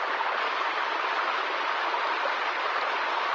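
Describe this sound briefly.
Small stream running over rocks in a small cascade: a steady, unbroken rush of water.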